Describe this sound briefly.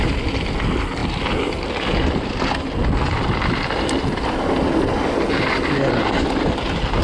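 Mountain bike riding down a dirt trail: tyres rolling and skidding on the ground, with the bike rattling and knocking over bumps and roots, and wind buffeting the microphone.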